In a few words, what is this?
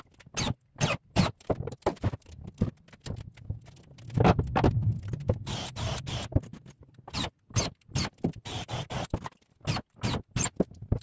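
miter saw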